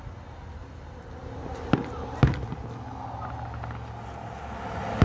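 Aerial firework shells bursting at a distance: three sharp bangs, two about half a second apart roughly two seconds in and a third near the end.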